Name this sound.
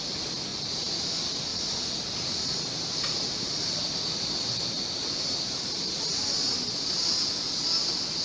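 cicada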